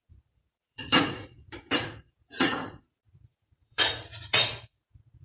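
A metal cooking spoon clinking sharply against dishware five times, with a ringing tail on each knock.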